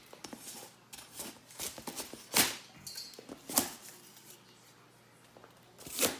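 Hatchet blade cutting the plastic packing straps on a large cardboard box: four sharp cracks spaced a second or more apart, with lighter clicks and rustling of strap and cardboard between.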